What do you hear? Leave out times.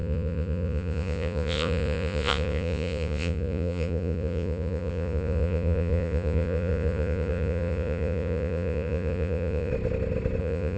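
Snowmobile engine idling steadily.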